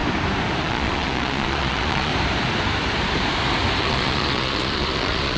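Steady rush of fast-running mountain water, an even hiss without breaks.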